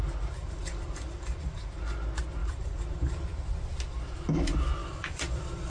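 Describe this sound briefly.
Screwdriver tightening the cover screws on a small two-stroke strimmer carburettor: faint scraping and ticking of metal on metal.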